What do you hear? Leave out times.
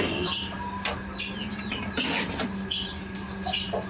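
Small birds chirping in quick, high, falling chirps, over and over, over a steady low hum, with a few soft knocks in between.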